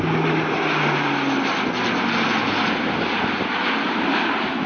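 Airbus A400M's four Europrop TP400-D6 turboprop engines running at display power as the aircraft flies past: a loud propeller drone whose low tones drop in pitch during the first two seconds as it passes and banks away.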